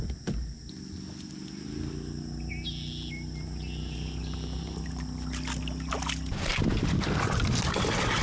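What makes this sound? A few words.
motor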